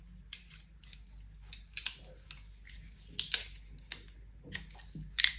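Leatherman Rebar multitool being folded closed by hand: a scatter of light metal clicks and snaps as the handles and pliers swing shut, the loudest about three and a half seconds in and near the end.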